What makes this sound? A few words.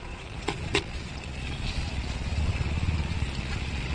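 spatula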